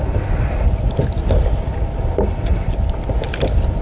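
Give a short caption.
Wind buffeting the microphone and water slapping against a kayak hull, with scattered small knocks and clicks.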